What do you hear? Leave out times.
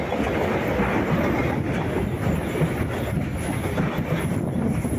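A freight train of loaded double-deck car-carrier wagons rolling past close by, with a steady loud rumble of wheels on rails.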